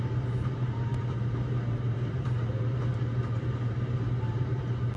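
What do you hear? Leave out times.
A steady low hum with a faint hiss over it, unchanging throughout.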